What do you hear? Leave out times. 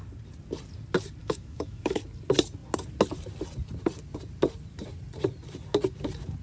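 Metal spoon clinking and scraping against a stainless steel bowl while stirring chili sauce.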